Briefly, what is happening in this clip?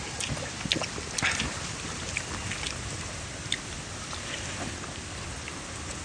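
Eating rice by hand from banana leaves: scattered light clicks and rustles of fingers scooping rice against the leaf, over a steady low hiss.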